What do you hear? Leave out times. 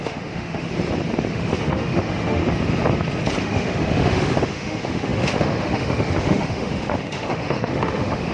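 Wind buffeting the microphone on a moving outrigger bangka boat, with the outrigger float splashing and throwing spray through choppy water and the boat's engine running underneath.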